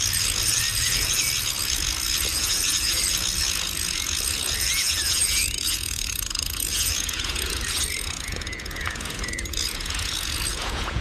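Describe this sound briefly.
Ultralight spinning reel being cranked steadily, its gears whirring as the line and lure are wound in.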